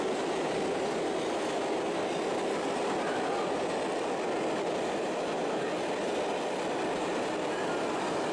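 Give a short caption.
Subway train running on the track beside the platform: a loud, steady rumble of wheels on rails.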